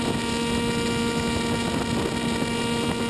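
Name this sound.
model airplane motor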